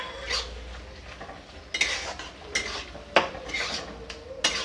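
Metal spoon stirring chopped tomatoes into thick masala in a metal kadhai. It clinks and scrapes against the pan in quick, irregular strokes, about two a second.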